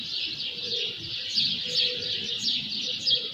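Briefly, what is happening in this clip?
Dawn chorus of many small songbirds chirping at once: a dense, unbroken chatter of short high chirps over faint low background noise.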